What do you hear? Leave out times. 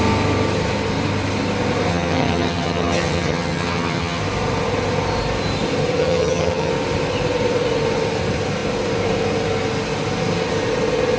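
Steady drone of the machinery of an aluminum scrap melting plant.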